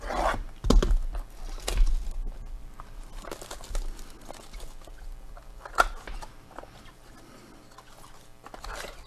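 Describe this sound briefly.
Clear plastic shrink-wrap being torn and crinkled off a trading-card hobby box, with foil packs and card stock handled, in irregular crackling bursts.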